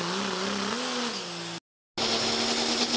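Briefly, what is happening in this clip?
Turbo diesel pickup pulling truck, a Cummins-powered Dodge Ram, at full throttle pulling the sled, with a high turbo whine over the engine note.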